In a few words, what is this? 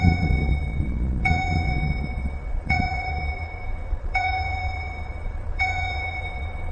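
crossing bell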